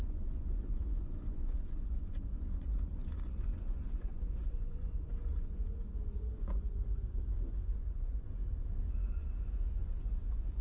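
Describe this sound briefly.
Toyota LandCruiser Troop Carrier driving along a dirt bush track: a steady low engine and tyre rumble with a few light knocks.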